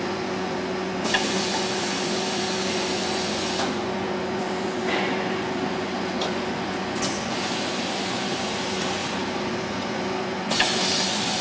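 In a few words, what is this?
industrial machine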